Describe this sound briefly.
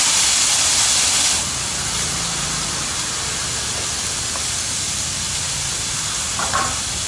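Slices of pork sizzling on the hot dome of a Thai moo kratha grill pan as they are laid on with tongs.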